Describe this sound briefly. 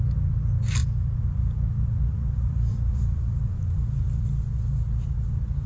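A low, steady rumble with a few short sharp clicks and knocks on top, the clicks coming as a shotgun is handled and set on shooting sticks.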